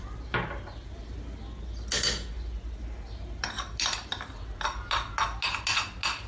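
Metal spoon clinking and scraping against a small ceramic bowl: a few single clinks, then a quick run of about a dozen sharp clinks in the second half as the bowl is tipped and its contents knocked out.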